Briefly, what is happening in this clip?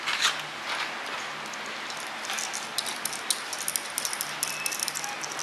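A tapered roller pinion bearing being handled and worked by hand while it is coated with setup lube.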